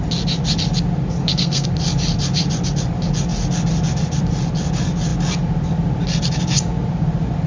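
Graphite pencil scratching across drawing paper in quick sketching strokes, in four runs with short pauses between them.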